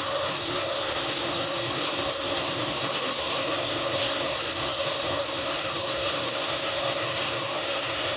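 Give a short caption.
30-watt fiber laser engraving an anodized aluminium AR-15 lower receiver: a steady high hiss from the pulsed beam marking the metal, over a constant low machine hum.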